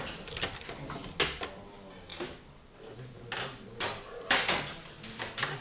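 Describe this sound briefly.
Drafting tools handled on a drawing board: a plastic set square and wooden straightedge sliding and tapping on paper, and a pencil drawn along the set square's edge. It makes a string of irregular taps and short scrapes.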